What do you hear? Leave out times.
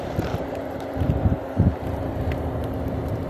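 Diesel engine of a Bobcat compact track loader running steadily under load while it skids logs with a rear-mounted grapple.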